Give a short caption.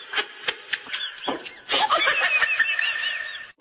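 A short warbling tone.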